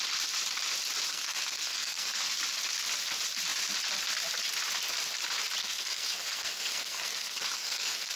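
Hailstorm: a dense, steady clatter of hailstones pelting a paved courtyard floor, mixed with falling rain.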